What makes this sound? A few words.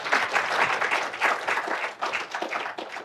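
applause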